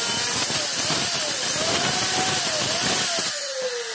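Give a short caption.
Handheld circular saw cutting through 18 mm plywood, its motor whine wavering under load as the blade runs along the line.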